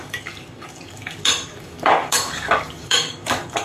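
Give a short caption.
Chicken pieces in a yogurt and spice marinade being stirred in a glass bowl.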